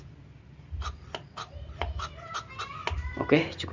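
A run of light clicks and taps as a motorcycle carburetor is handled and turned over in the hands, after reassembly. Near the end a man's voice starts.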